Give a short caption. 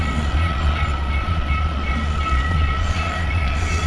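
Distant diesel-electric freight locomotive approaching along the line: a steady low rumble, with a thin high-pitched whine held throughout.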